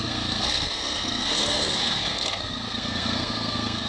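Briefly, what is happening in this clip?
The single-cylinder four-stroke engine of a 2006 Husaberg FE550e dirt bike running under way on a rough trail, its pitch shifting with the throttle, with occasional knocks from the suspension and chassis over bumps.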